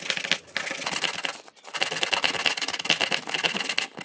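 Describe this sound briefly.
Rapid back-and-forth scraping of a PVC disc's edge being sanded by hand on sandpaper.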